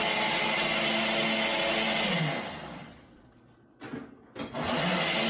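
Countertop blender running its smoothie program on a jar of fruit, juice and yogurt: it runs steadily, spins down and stops about two and a half seconds in, then starts up again after a short pause, the program pulsing the motor on and off.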